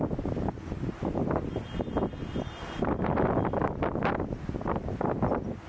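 Wind buffeting a microphone: a low rumble that rises and falls in irregular gusts.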